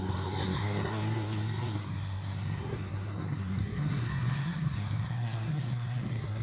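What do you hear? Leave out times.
Quad bike (ATV) engines, single-cylinder, revving and running hard, their pitch rising and falling again and again as the quads ride.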